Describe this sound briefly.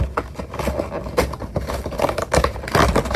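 Cardboard Disney Doorables toy box being handled and pulled open.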